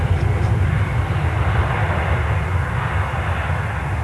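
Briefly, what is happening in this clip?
Airliner's engines as the aircraft passes.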